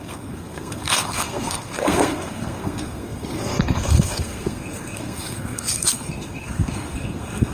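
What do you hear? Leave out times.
Wet cast net being dipped and pulled through shallow pond water, giving a few separate splashes and sloshes.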